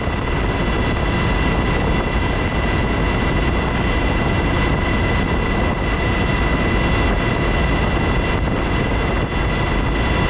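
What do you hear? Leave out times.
UH-60 Black Hawk helicopter in flight, heard from inside the open-door cabin: a loud, steady din of its twin turboshaft engines, rotors and rushing air, with a constant high whine over it.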